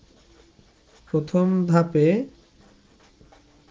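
Pen writing on paper: faint scratching strokes, with a brief spoken phrase in the middle.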